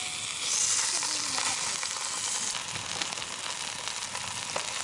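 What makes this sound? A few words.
frying food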